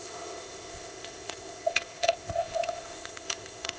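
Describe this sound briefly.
Cooking gear being handled beside a camping gas stove.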